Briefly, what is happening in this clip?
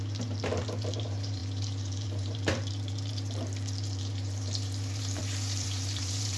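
Whole spices (dried red chilli, cumin seeds and whole garam masala) sizzling in hot refined oil in a metal kadai.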